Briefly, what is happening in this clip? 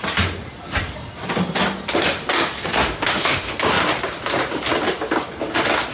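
Repeated crinkling and rustling of a plastic bag being handled, in irregular bursts.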